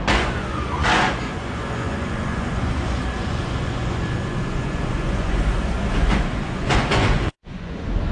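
Outdoor street noise: a steady low rumble with a few short bumps. It drops out for an instant about three-quarters of the way through.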